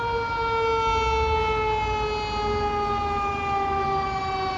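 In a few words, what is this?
fire engine siren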